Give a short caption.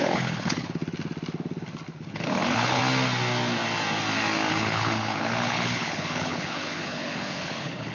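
Off-road dirt bike engines revving repeatedly, the pitch climbing and dropping in a string of bursts with steadier running in between.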